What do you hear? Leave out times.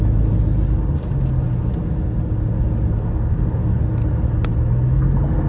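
Steady road noise inside a moving car: low engine and tyre rumble with a hum that shifts in pitch a few times, and air rushing in through a window cracked open.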